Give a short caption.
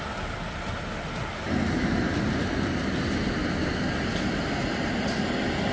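Heavy-haul semi truck and its long multi-axle trailer passing by.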